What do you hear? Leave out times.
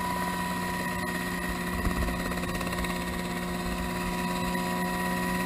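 Distant Dynali H3 ultralight helicopter on floats running on the water: a steady engine and rotor hum made of several held tones, with no real rise or fall.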